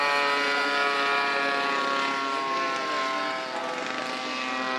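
Radio-controlled model plane's small two-stroke petrol engine running in flight overhead, its pitch dipping slightly about halfway through and rising again as the plane passes and banks.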